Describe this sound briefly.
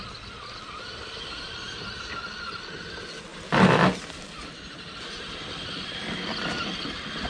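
Enduro Trail Walker RC crawler truck's electric motor and gears whining, the pitch rising and falling with the throttle as it crawls over logs and rocks.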